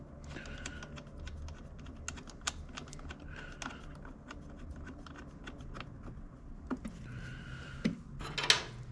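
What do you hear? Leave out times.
Scattered light clicks and taps of small metal parts and hand tools as a generator carburetor is reassembled.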